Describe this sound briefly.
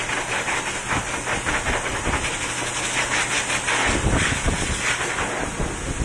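Pet grooming dryer blowing a steady rush of air from its hose nozzle onto a wet cat's fur, with a low hum underneath. The rush swells and eases as the nozzle moves over the coat.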